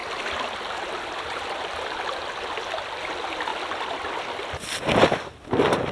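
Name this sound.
creek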